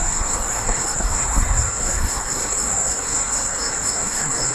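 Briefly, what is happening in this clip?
Insects trilling steadily and high-pitched.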